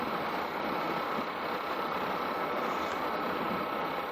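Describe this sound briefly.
Motorcycle running while riding in traffic.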